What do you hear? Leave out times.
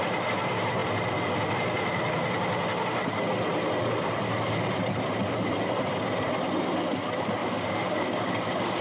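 Rail-mounted golf cart running steadily along railway track: a continuous rumble of its wheels on the rails, with a faint high whine over it.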